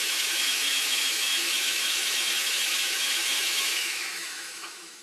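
Countertop blender with a glass jar running at full speed, blending hot coffee with butter and MCT oil, with a steady high whine over the churning. About four seconds in, the motor is switched off and winds down, fading away over the last second and a half.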